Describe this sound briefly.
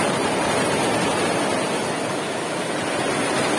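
Fast-flowing river rushing over rocks.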